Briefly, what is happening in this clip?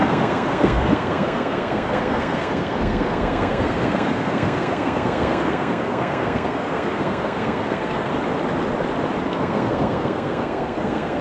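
White-water river rapids rushing steadily.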